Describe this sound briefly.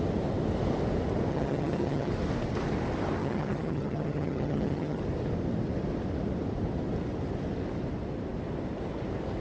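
Ocean surf washing over a rocky shore: a steady rushing wash with a few louder swells of hiss as waves break, and wind rumbling on the microphone.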